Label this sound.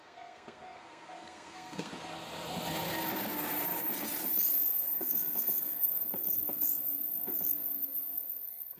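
train crossing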